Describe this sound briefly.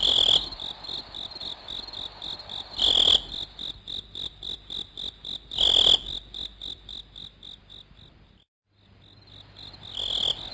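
Crickets chirping in a rapid, high trill.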